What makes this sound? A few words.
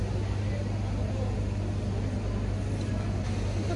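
mechanical hum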